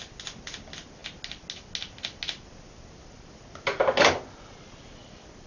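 A pencil with a blunted tip being sharpened in a small hand sharpener: a run of about ten quick scraping clicks, around four a second, then a louder brief rustle about three and a half seconds in.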